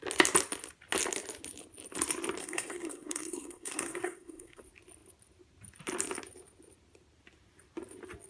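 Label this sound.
cat toy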